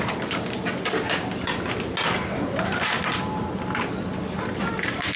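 Foil cream cheese wrappers crinkling and packages being handled on a kitchen counter: a scatter of short, sharp crackles and clicks, with a quick cluster of them near the end.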